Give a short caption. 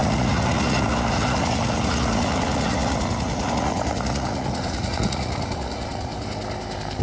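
Bell UH-1 Huey helicopter taking off and flying away.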